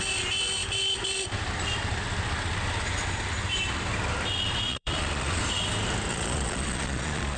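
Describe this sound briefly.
Busy street traffic: a steady low engine rumble from CNG auto-rickshaws and other vehicles, with short horn toots sounding again and again.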